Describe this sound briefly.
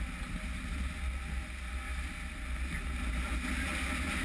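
Underbody driving noise of a UAZ Patriot on a dusty road, heard at the front suspension: a steady heavy rumble of tyre, axle and wind on the microphone.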